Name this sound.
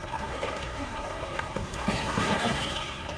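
lake waves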